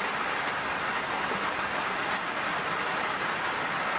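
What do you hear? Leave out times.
Steady rain falling, an even hiss of many drops striking surfaces.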